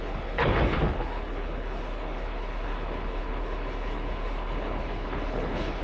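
An R188 subway train standing at the platform with its doors open, its onboard equipment giving a steady hum. There is a loud clank about half a second in, then a steady high whine that holds for about five seconds.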